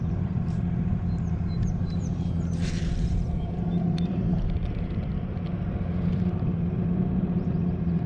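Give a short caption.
Small boat's outboard motor running steadily at an even pitch, with a few faint clicks over it.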